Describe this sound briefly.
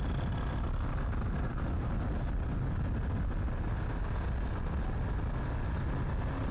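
Steady wind rush on the microphone of a BMW G310GS motorcycle riding at an even speed, with the bike's single-cylinder engine running underneath.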